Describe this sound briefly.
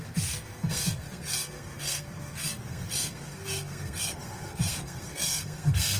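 A person blowing up a latex balloon by mouth.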